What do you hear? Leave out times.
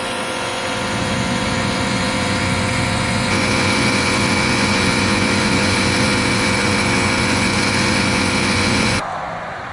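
A steady mechanical drone made of several even tones, like a motor running at a constant speed.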